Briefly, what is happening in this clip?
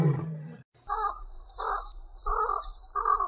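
A run of different animal calls one after another: first a rapid series of short high calls.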